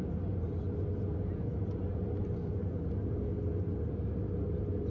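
Steady airliner cabin noise from inside an Airbus A321 in flight: a constant low rumble of engines and airflow with a thin, steady hum.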